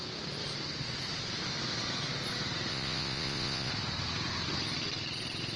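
Motorcycle engine running steadily at low speed in slow, congested street traffic, with road and wind noise around it.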